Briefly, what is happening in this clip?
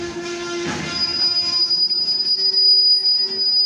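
Freight train of railway tank wagons rolling slowly past, with a loud steel-on-steel squeal.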